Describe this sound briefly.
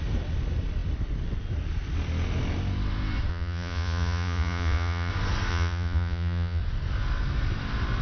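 Hero Xpulse 200 4V's single-cylinder engine through its stock exhaust, riding along: the revs climb and drop several times as it pulls through the gears. Heavy wind rumble on the microphone lies under it.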